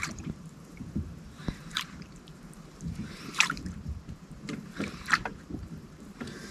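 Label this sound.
water splashing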